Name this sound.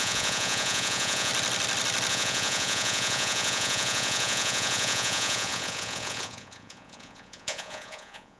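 embroidery machine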